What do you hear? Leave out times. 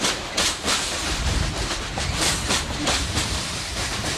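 Loaded coal train cars rolling past, their wheels clacking over the rail joints in quick, irregular clicks.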